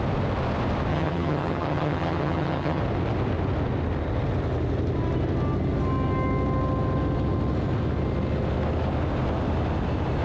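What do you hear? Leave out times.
Harley-Davidson V-twin motorcycle cruising at a steady speed: engine drone with a continuous rush of road and wind noise.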